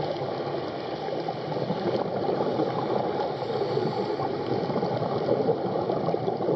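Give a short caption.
Underwater sound picked up by a camera in its waterproof housing while diving: a steady, crackly, bubbling rush of water noise.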